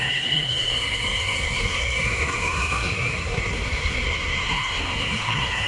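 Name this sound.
electric skateboard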